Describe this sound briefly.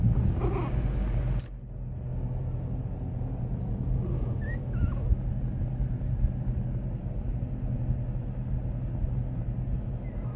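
American Eskimo puppies giving scattered short, high whimpers and squeaks over a steady low hum.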